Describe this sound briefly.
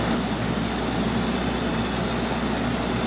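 Powder coating gun spraying: a steady rush of compressed air with a low motor hum beneath.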